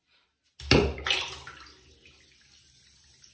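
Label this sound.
bath bomb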